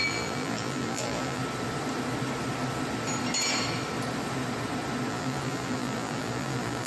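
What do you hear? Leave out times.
Steel chuck key clinking against a turret lathe's chuck as an aluminium blank is clamped: a few sharp metallic clinks with a short ring.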